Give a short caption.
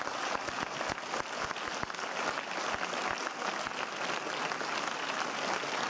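Cinema audience applauding steadily: many hands clapping together in a dense, even wash.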